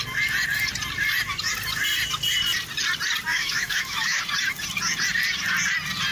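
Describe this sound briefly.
A large flock of helmeted guineafowl calling all at once: a dense, unbroken chorus of many short, overlapping calls.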